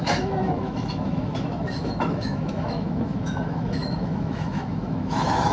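Noodles being slurped and chewed, in short strokes with a few light clicks, ending in one long, loud slurp near the end, over a steady low background rumble.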